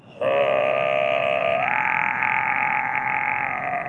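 A man holding one long wordless vocal note, a chant-like drone that starts about half a second in and steps up to a higher pitch about two seconds in.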